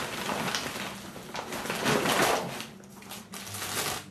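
Crumpled paper packing and a clear plastic bag rustling and crinkling as a bagged plastic bottle is pulled out of a cardboard box, with a short lull about three seconds in.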